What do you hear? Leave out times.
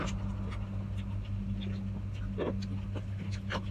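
Metal spoon clinking and scraping against plastic bowls while scooping and mixing a salad.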